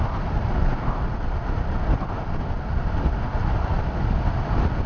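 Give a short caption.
Wind buffeting the microphone and road rush from a KTM 1290 Super Duke R motorcycle cruising at about 85 km/h, with the bike's V-twin engine droning underneath.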